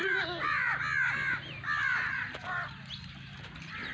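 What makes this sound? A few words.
crow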